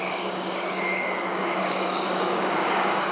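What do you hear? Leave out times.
Wind on the microphone of a camera riding on a moving bicycle, with road noise.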